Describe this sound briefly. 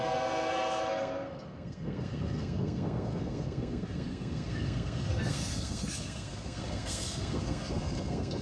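Horn of a CN ES44DC diesel locomotive sounding for a grade crossing.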